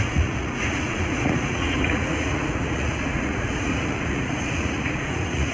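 Pesarattu batter (green gram and raw rice) sizzling with a steady hiss on a hot dosa tawa as a ladle spreads it in circles, with a couple of faint ladle taps.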